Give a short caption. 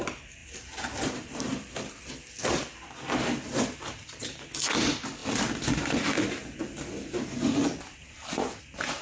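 Masking tape and cardboard being peeled and torn off a truck's door panel: scattered crinkling and ripping.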